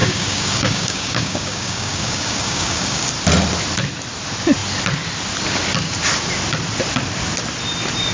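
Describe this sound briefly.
A basketball bouncing on a concrete driveway.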